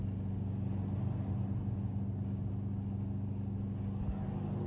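Car engine and exhaust droning steadily at highway cruise, heard from inside the car. A second tone joins about four and a half seconds in, as a blue Subaru WRX pulls up alongside.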